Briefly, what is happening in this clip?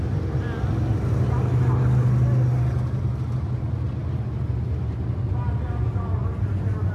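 Dirt-track open-wheel modified race car engine running loud and steady as the car circles the oval.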